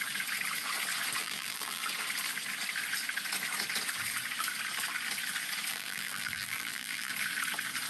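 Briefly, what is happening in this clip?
Hot oil sizzling and crackling steadily around whole dorado fish deep-frying in a pan.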